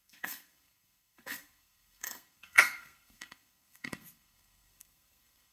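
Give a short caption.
French bulldog puppy trying to bark for the first time.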